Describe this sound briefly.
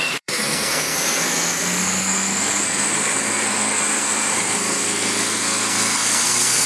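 Turbocharged Mazda FE3 2.0-litre four-cylinder running loudly on a chassis dyno. A high whine falls steadily in pitch as a run ends and winds down.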